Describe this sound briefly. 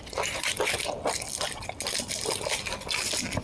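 Aluminium foil wrapped around a chappathi roll being crinkled and peeled back by hand, a dense crackling of small clicks.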